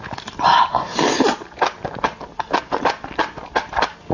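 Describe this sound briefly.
Close-up slurping and wet, smacking chewing of enoki mushrooms in chili sauce.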